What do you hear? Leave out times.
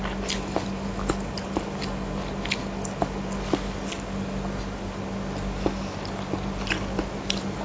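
Close-miked, wet chewing and mouth sounds of a person eating soft Thai desserts with a spoon, with frequent small sharp clicks.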